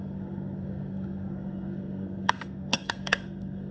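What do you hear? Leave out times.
A metal spoon clinks against a ceramic plate as pink custard sauce is spooned over a slice of pudding.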